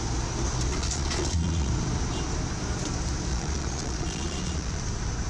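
Wheeled excavator's diesel engine running steadily, with one heavy thud about one and a half seconds in as debris from its bucket drops into a dump truck bed.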